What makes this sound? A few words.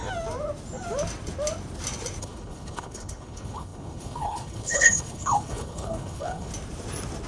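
puppy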